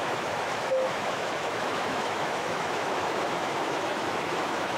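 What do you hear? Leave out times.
Steady outdoor rushing noise at night, even and without any rhythm.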